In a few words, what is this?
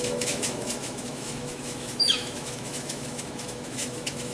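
animal call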